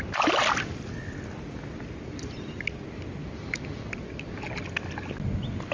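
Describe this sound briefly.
Water sloshing around a hand holding a fish at the surface.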